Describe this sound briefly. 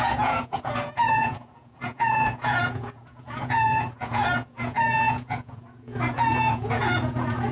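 Chickens clucking.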